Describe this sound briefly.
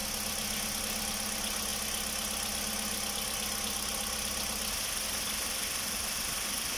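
2014 Kia Rio engine idling steadily while air is bled from its cooling system.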